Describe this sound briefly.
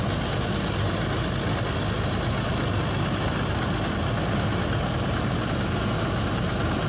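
Combine harvester's diesel engine and threshing machinery running steadily as it harvests maize, an even, unbroken hum.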